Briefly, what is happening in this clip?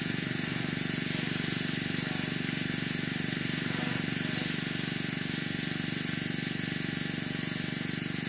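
Pressure washer running steadily: its motor hums evenly under the continuous hiss of the high-pressure water jet striking wooden deck boards.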